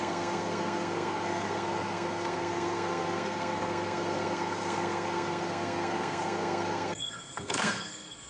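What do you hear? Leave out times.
Microwave oven running on high power: a steady hum with a few faint ticks.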